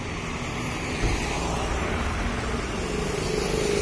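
Street traffic: a car driving up the road, its engine and tyres growing louder toward the end as it comes closer, with a brief low thump about a second in.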